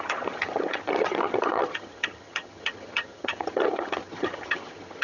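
Fishing gear being packed up with gloved hands: a plastic tackle box shut and handled, giving a run of sharp clicks and knocks with rustling, the loudest knock about a second in.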